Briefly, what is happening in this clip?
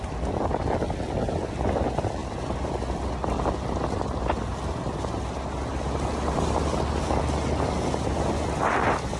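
Car engine droning steadily as it drives over desert sand, heard from inside the cabin with a few short knocks and bumps.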